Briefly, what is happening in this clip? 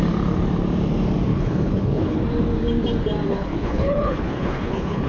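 Steady road traffic noise, motor vehicles running along the road, with a constant low rumble and no sharp events.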